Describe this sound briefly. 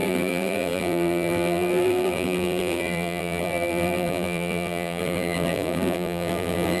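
Porsche 997 GT3 Cup's flat-six race engine heard from inside the cockpit under racing load, its pitch climbing through the gears and falling away under braking.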